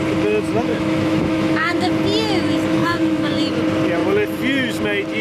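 Wind buffeting the microphone, a dense rumble with a steady droning hum underneath and short voice-like sounds now and then.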